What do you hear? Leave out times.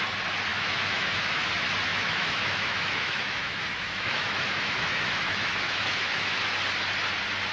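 Sustained applause from a large crowd filling a hall, a steady dense clatter of clapping on an old newsreel recording with a faint low hum beneath.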